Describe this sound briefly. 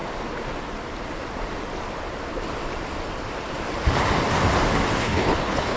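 Ocean surf washing into a sinkhole in shoreline rock and churning.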